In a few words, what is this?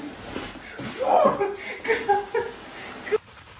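dog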